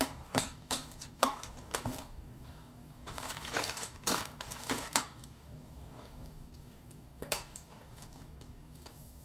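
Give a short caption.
Irregular sharp clicks and taps from trading cards and their packaging being handled on a table.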